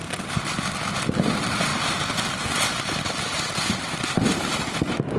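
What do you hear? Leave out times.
Ground fountain firework spraying sparks.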